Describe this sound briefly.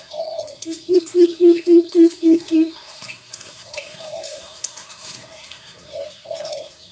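Greater coucal hooting.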